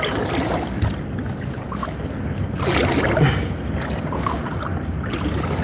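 Kayak paddling: the paddle dipping and pulling through the water in strokes, over a steady low wind rumble on the microphone, with a sharp knock right at the start.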